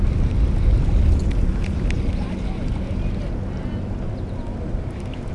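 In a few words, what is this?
wind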